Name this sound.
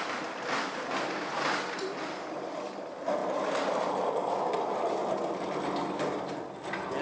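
trolley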